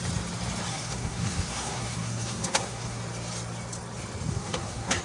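Refrigerator running after a refrigerant recharge, now cooling properly: a steady low electrical hum that stops about three and a half seconds in, with a couple of sharp clicks.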